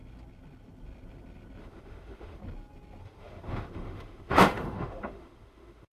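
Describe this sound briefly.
Car driving with a steady low road rumble.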